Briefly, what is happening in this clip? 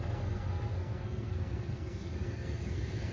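A freight train passing close by.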